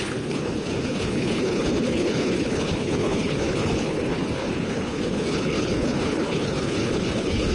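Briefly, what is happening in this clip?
Sea surf washing onto the beach, a steady swelling rush, with wind buffeting the microphone.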